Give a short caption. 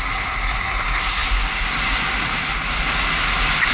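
Wind rushing over a camera microphone while skiing downhill, with the hiss of skis sliding over packed, groomed snow.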